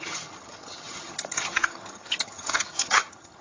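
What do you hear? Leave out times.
Steamed king crab shell being cracked and pulled apart by hand: a run of irregular sharp cracks and crunches.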